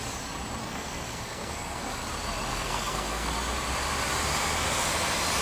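Outdoor road traffic: a steady hum of vehicles with no distinct events, its low rumble growing louder about two and a half seconds in.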